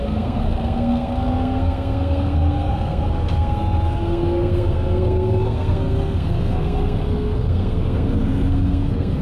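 Electric commuter train accelerating: the traction inverter and motors whine in several tones that climb slowly in steps, over a steady low rumble.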